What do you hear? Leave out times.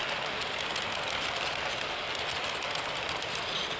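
HO scale model train running along the track.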